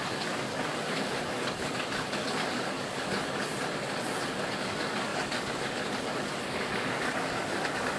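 Model train running on the layout's track: a steady rattle of wheels over rail with quick clicking throughout.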